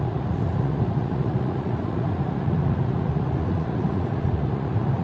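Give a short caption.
Steady road and engine noise inside the cabin of a Haval Jolion crossover driving at an even pace.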